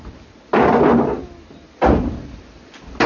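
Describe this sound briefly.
Repeated heavy knocks.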